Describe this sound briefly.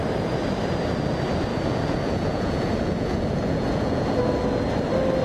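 De Havilland Tiger Moth biplane in flight: its Gipsy Major four-cylinder engine running steadily under heavy wind rush on the wing-mounted camera.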